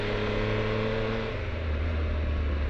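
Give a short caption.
Triumph Tiger 1200's three-cylinder engine pulling steadily, its note rising slowly.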